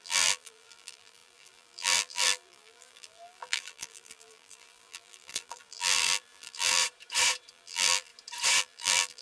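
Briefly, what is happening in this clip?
Singer household sewing machine stitching in short, irregular runs as fabric is fed under the foot, with quieter pauses of fabric handling between runs.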